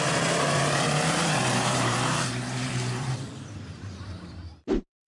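Diesel engine of a lifted rat-rod truck running hard under full throttle as the truck launches, blowing black smoke from its exhaust stacks, then fading as it pulls away. Near the end there is a short, sharp burst.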